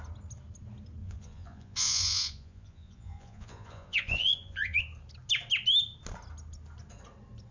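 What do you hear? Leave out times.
Caged common iora (cipoh) giving short sweeping chirps in small clusters, broken by four loud rushes of wing-flapping as it flutters about the cage.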